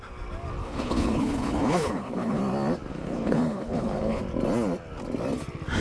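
Yamaha YZ two-stroke motocross bike engine being ridden in fourth gear, its pitch rising and falling several times as the throttle is opened and closed.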